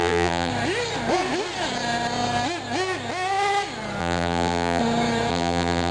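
Small nitro engines of 1/8-scale R/C buggies revving up and down again and again as they lap a dirt track, each rise and fall lasting a fraction of a second. From about four seconds in, one engine holds a steady pitch for a couple of seconds before the revving resumes. A steady low hum runs underneath and stops just before the end.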